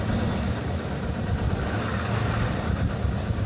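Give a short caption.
Engine-driven drum concrete mixer running steadily.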